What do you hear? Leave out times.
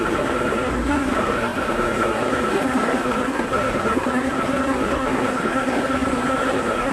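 Soybean hull-separating machine for tempe running steadily: a constant mechanical hum with a few steady tones, as split, dehulled soybeans are worked through it.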